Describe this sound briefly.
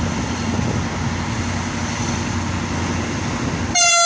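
Diesel locomotive hauling passenger coaches.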